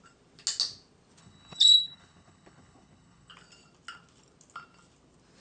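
A few soft knocks and two sharp clicks as the toy dish is set down on the table, then an African grey parrot gives one short, high, slightly falling whistle, the loudest sound, followed by a few faint soft chirps.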